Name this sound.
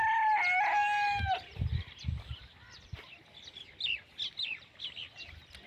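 rooster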